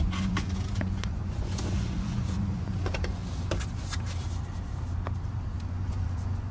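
Light clicks and rustling as hands clip a seat cover's S-hook onto its strap under a car seat, with a dull bump shortly after the start, over a steady low hum.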